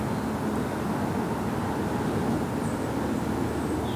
Soundscapes > Nature
Robins singing in the morning. Contains also the sounds of cars driving past.